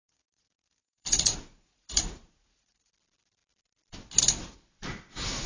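Computer mouse clicks and desk handling sounds in a handful of short separate bursts, starting about a second in and coming closer together near the end. There is dead silence between them.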